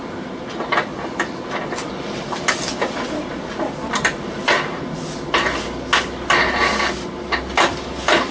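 Hardwood pieces being handled and shifted in a cast-iron bench vise: scattered light clicks and knocks of wood against wood and metal, with a brief scraping rub about six and a half seconds in.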